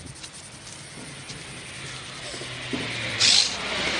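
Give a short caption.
Small electric chainsaw cutting through garden plant stems.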